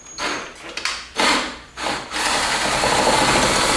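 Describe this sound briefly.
Power drill enlarging holes in the car's rear deck with a bigger bit: several short trigger bursts.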